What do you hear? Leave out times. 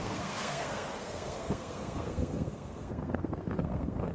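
Wind buffeting the microphone and longboard wheels rolling on asphalt at downhill speed, a steady rushing noise.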